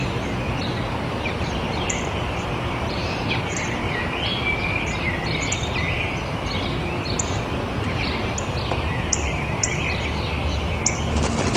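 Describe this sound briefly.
Soft chirping of small birds in a leafy garden, in many short calls throughout.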